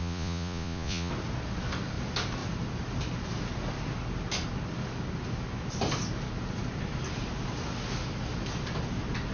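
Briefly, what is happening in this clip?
Lecture-room background noise: a steady low hum.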